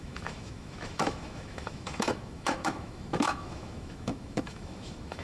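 Light clicks and knocks of bottles and food containers being picked up and set down on a kitchen counter, a string of short taps bunched in the middle seconds.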